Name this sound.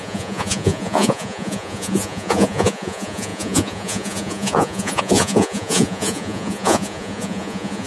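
household items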